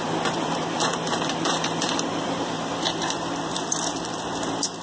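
Earrings clicking and rattling faintly against one another as a hand sifts through a pile of them: a scatter of light, irregular ticks.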